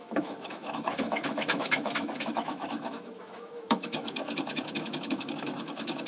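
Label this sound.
wood scraping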